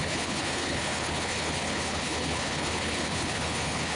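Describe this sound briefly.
Band sawmill machinery running steadily: a constant low hum under an even hiss, with no cutting strokes or knocks standing out.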